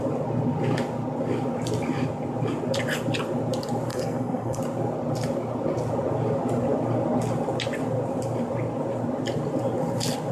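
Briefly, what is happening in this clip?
A person chewing and biting into lettuce salad, with many small crunching and wet clicking mouth sounds throughout.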